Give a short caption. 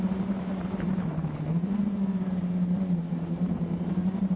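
Onboard sound of a classic Formula Ford's 1600 cc Ford Kent four-cylinder engine at high revs, the note climbing steadily through the gears with wind noise.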